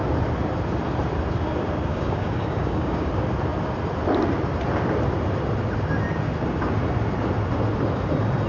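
Outdoor ambience with a steady low rumble, a brief knock about halfway through, and a bird chirping several times in quick short falling calls near the end.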